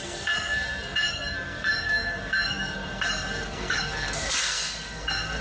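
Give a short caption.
Canadian Pacific diesel locomotive passing slowly.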